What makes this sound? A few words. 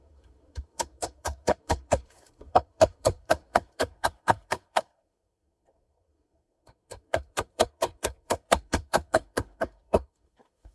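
hammer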